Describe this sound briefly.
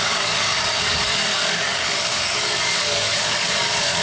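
Corded power tool running steadily as it cuts through the metal body of a Land Rover Discovery to take the roof off.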